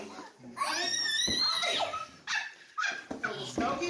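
A young child's excited, high-pitched voice, rising and falling in pitch without clear words, with a couple of brief knocks.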